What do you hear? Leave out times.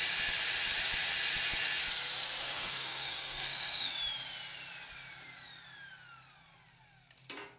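Electric grinder with an abrasive cutting disc cutting through metal.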